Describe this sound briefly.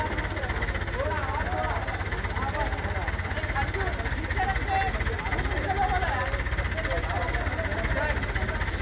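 Steady low diesel engine rumble of a mobile crane running while it holds a suspended load, under the chatter of a crowd.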